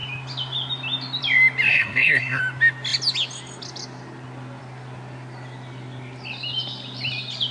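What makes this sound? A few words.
bird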